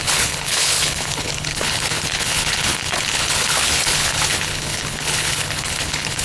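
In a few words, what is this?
brush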